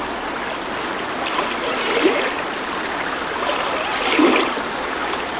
Vyzuonos, Lithuania, fallen tree in a flooded river
flooded river. some fallen tree playing with a strong stream